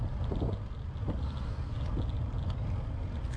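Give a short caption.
Wind rumbling on a bike-mounted camera's microphone as a road bike climbs at a slow pace, with a few short knocks or clicks scattered through.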